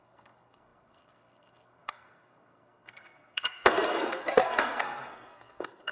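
Gears and parts of a Hewland LD200 racing gearbox's gear cluster dropping by accident onto a parts tray and the floor: a loud clatter of metal clinks and rattles with ringing, lasting about two seconds and fading out. A single sharp click comes about two seconds in, and a few small clinks come just before the clatter.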